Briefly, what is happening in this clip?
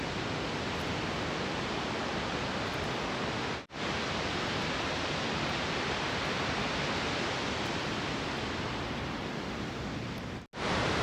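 Steady rushing roar of a tall mountain waterfall, the Vøringsfossen, falling into a misty gorge, mixed with wind.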